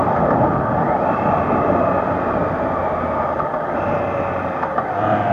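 Triumph Trident 660's three-cylinder engine running as the bike is ridden, under a steady rush of wind and road noise. The engine note shifts about four and a half seconds in.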